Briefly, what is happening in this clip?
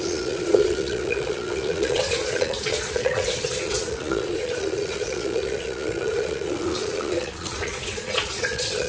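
Bathroom tap running steadily into a sink, with intermittent splashing as wet hands rinse away shaving lather.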